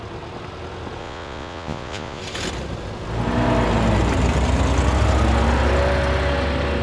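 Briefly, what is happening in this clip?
Night ambience with a high, broken insect chirring and scattered small clicks.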